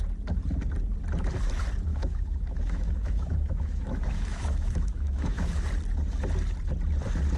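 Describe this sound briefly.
Wind buffeting the microphone with a heavy low rumble, and water splashing and rushing along the hull of a moving sit-on-top kayak.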